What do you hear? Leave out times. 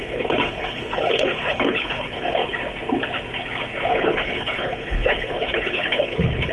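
Brown bear eating, with a steady run of irregular wet smacks and crunching chews.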